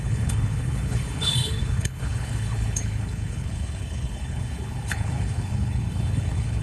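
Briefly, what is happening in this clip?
Sharp metal clicks of a Zippo lighter being handled, its lid flicked and flint wheel struck.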